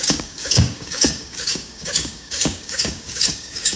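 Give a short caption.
Small quadruped robot walking on a laminate floor.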